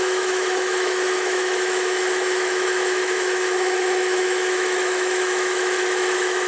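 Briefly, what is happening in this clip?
Electric hand mixer running steadily, its twin beaters whipping egg whites into foam in a bowl: a constant motor whine of unchanging pitch over a hiss of beaters churning the froth.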